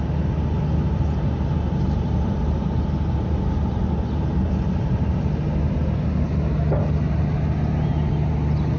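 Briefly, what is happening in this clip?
Steady low engine hum over outdoor background noise.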